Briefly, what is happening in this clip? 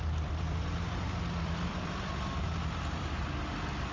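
Diesel engines of large farm tractors, a John Deere and a Case IH among them, running as they drive past one after another. The engine note swells and bends in pitch as each tractor goes by.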